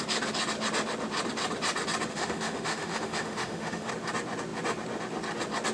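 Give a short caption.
Scratching the coating off a paper scratch-off lottery ticket, in quick, faint, repeated short strokes.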